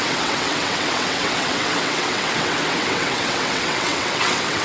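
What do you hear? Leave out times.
Steady hiss of light rain falling.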